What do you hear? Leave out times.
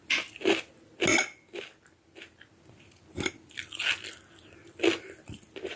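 A person chewing and crunching food close to the microphone, in irregular bites with pauses between them.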